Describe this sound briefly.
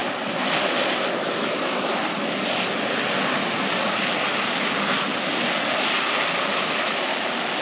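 GE J79 turbojet engine running steadily at ground idle, a loud, even rushing roar heard from about 50 yards away.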